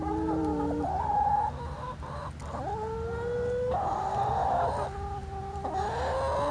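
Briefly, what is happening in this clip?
Hens clucking and calling, a run of drawn-out calls that bend up and down in pitch.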